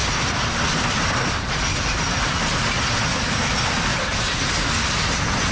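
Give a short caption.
Freight train passing, a steady rumble of wagons rolling on the rails, with a faint high whine held through most of it.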